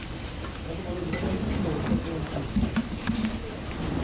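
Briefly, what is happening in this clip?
Vervet monkeys climbing on branches close by.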